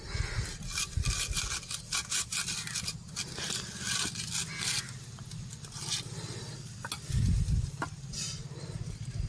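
Steel rebar skewers scraping and clicking against the bricks as the whole chicken is turned over the charcoal, in a run of short scrapes. A loud low rumble comes about three quarters of the way through.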